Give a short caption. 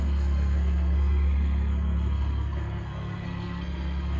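Ford F650 box truck's Caterpillar diesel engine running with a steady low hum.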